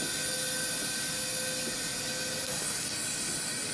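Steady suction hiss of a surgical smoke evacuator nozzle held at the electrosurgery site. A faint steady tone runs alongside it and stops about three seconds in.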